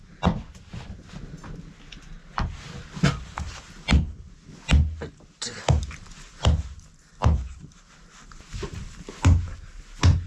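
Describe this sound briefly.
A knife chopping raw pork on a round wooden chopping board.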